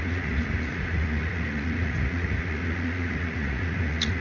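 Steady low hum in the room, with one brief scrape near the end as a plastic spoon digs into a can of dry corn starch.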